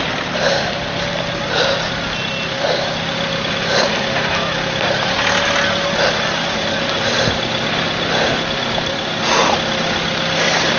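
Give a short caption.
Mahindra Thar 4x4 engine running at low speed as it crawls over rough, rocky ground.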